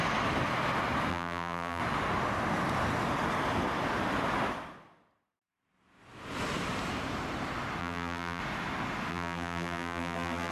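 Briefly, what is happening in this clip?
Airbus A320neo jet airliner on final approach, its engine noise growing and passing close overhead.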